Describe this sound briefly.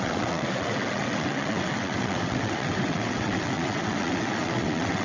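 Whitewater of a mountain river rushing over boulders: a loud, steady roar that holds unchanged throughout.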